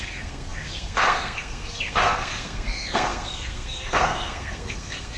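A metal rod scraping and digging packed clay out of a hole in an earthen stove, one stroke about every second. Small birds chirp in the background.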